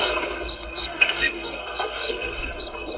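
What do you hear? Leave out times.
Insects chirping.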